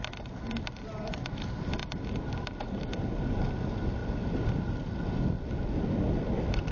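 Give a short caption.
Wind rushing over an action camera's microphone on a road bike at racing speed, with tyre and road noise.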